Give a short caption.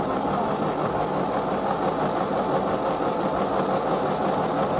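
Mini portable electric sewing machine running steadily, stitching through fabric.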